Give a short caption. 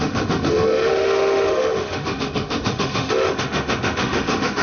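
Strasburg Rail Road No. 90, a 2-10-0 steam locomotive, sounds its whistle long, long, short, long for a grade crossing while its exhaust beats steadily as it pulls a loaded freight uphill.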